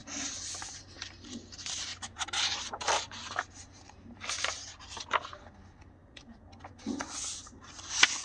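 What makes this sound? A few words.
paper pages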